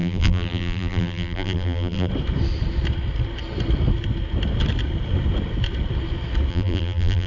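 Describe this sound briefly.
Wind rushing over the microphone while riding a bicycle.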